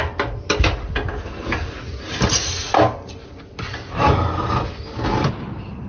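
A pan of buns being loaded into a small countertop toaster oven: scattered clicks and the pan and its foil scraping against the metal rack. There is a sharp knock about three seconds in, then more rubbing before the sound stops.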